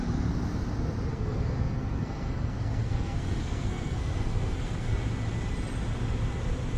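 City street traffic: a steady low rumble from a city bus engine running at a stop close by, over the general noise of passing vehicles.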